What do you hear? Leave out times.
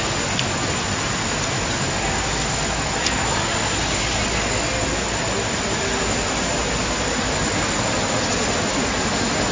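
Steady outdoor background noise with a continuous high, thin whine throughout.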